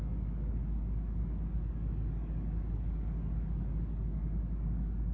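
Airbus A330-200 airliner cabin noise in steady cruise flight: a constant, loud deep rumble of engines and airflow with a low hum, heard from inside the passenger cabin.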